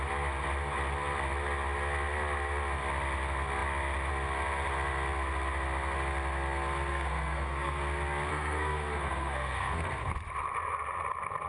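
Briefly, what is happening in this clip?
Radio-controlled model copter's motor and rotors running steadily, heard up close from the camera mounted on it, the pitch wavering slightly in flight.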